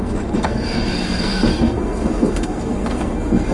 Luh, Zakarpats'ka oblast, Ukraine - Sleeping through the Carpathians
Night-journey on the train 601Л from L'viv to Chop, platskartny (3rd class bunks), binaural recording.